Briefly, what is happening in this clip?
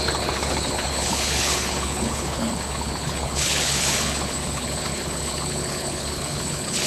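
Filler-capper machinery running with a steady low hum and a few steady whining tones.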